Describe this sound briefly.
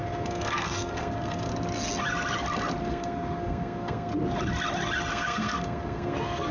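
A fishing reel being wound in several short spells, with a faint steady hum underneath.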